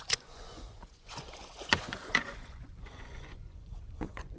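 Water slapping against the side of a fishing boat while a fish is netted at the side, with several sharp knocks of gear against the boat and a brief splash about three seconds in.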